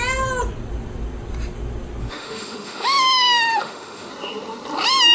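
A calico cat meows once, its pitch rising and falling. Then a young ginger-and-white kitten gives two higher-pitched meows about two seconds apart, the second shorter and louder.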